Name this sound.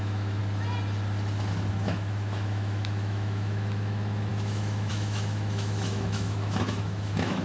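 fire engine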